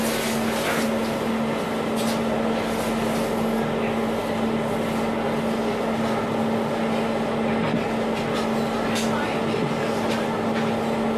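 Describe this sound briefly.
Steady drone of an express passenger boat's engines, a constant hum with a few faint clicks.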